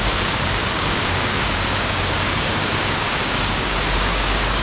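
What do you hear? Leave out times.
Water from roadside waterfalls cascading down a rock face: a steady rushing hiss.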